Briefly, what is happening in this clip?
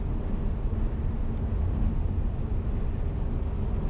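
Lorry under way: a steady drone of the diesel engine and rumble of road noise.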